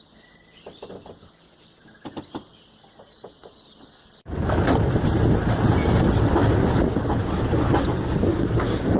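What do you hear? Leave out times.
Steady high insect buzz with a few faint clicks and taps.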